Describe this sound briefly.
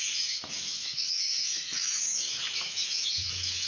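Edible-nest swiftlets twittering: a dense, continuous high chirping.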